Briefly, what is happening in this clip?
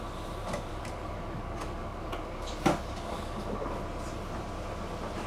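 Steady rumble of a bus heard from inside the cabin.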